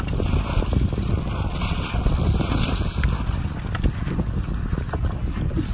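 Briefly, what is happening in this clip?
Wind buffeting the microphone in a low, steady rumble, with a few faint ticks over it.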